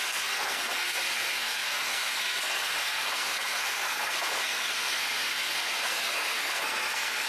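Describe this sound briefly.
Loud steady hiss of airfield noise during cargo loading.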